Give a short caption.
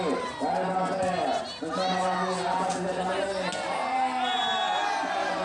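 Crowd of spectators around an outdoor volleyball court, many voices talking and shouting over one another.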